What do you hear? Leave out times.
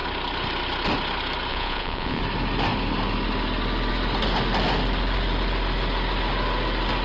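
Iveco Acco side-loader garbage truck running at idle.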